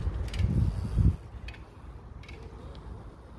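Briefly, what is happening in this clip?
BMX bike rolling over a dirt lot.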